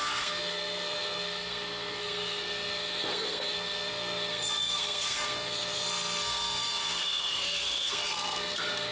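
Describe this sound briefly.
Delta 36-725 table saw with a thin-kerf blade, its motor running at a steady whine while the blade cuts lengthwise through a 4x4 fed slowly. The motor holds its speed under this slow feed.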